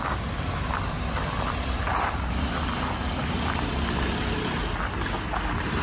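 Town-street ambience: a steady low rumble with scattered short clicks and taps, including one louder tap about two seconds in.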